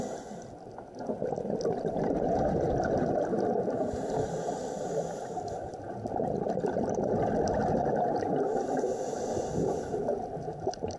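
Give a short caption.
A scuba diver breathing through a regulator.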